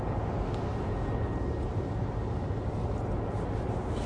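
Steady road and engine rumble heard inside a moving car's cabin, with a short click near the end.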